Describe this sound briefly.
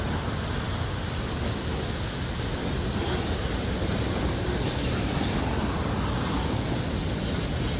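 A long CN freight train's cars rolling steadily past: a continuous, even rumble of steel wheels on rail.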